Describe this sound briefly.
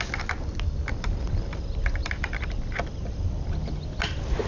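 Small clicks and knocks of a Mossberg 640K .22 Magnum bolt-action rifle being handled on its bench rest.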